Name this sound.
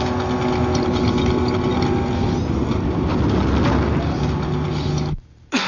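ambience, breathing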